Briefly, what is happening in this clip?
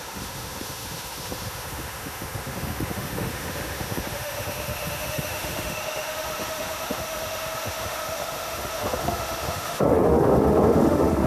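Razor E300 electric scooter's 350-watt motor and chain drive whining under way.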